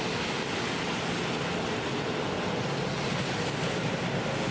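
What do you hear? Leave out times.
Twin rear-engined jet airliner taxiing, its engines giving a faint high whine that dips and rises slowly, over a loud steady wash of rain and wet-road noise.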